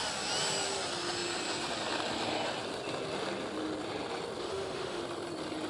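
Electric motor and propeller of a small RC model airplane running as it taxis on asphalt, a steady whir whose pitch steps up and down with the throttle.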